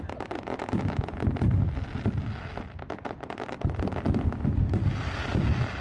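Aerial fireworks going off in a dense barrage of crackling stars: a continuous run of rapid sharp cracks over repeated deeper bangs from the shell bursts.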